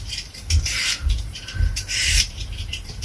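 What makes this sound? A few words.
vegetable peeler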